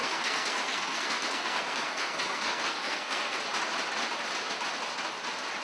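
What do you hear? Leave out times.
Spectators in a sports hall cheering and clapping, a dense, steady crowd noise full of quick claps.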